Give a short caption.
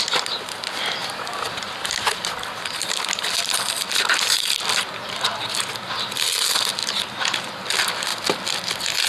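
Cardboard mailer and plastic packaging torn open and handled: irregular crinkling and rustling with tearing rips and a few sharp snaps.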